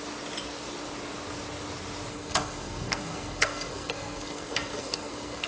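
A metal spoon stirring milk and sugar in a stainless steel saucepan, clinking sharply against the pan now and then, about nine times, loudest near the middle. A steady low hum runs underneath.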